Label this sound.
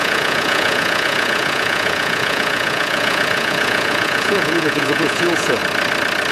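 diesel engine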